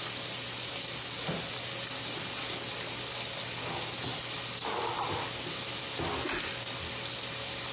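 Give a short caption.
Chicken pieces frying in oil in a frying pan, a steady sizzling hiss with a few short clicks.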